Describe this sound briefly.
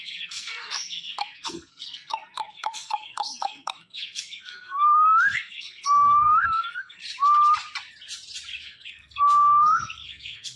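Caged Indian ringneck parakeets calling.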